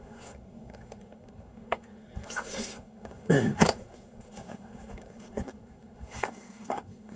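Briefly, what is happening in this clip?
Scattered handling noises: scrapes, knocks and rustles as the plastic quadcopter frame and the camera are moved about.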